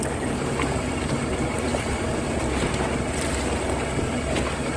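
A fishing boat's motor running steadily under way, with wind and water noise over it.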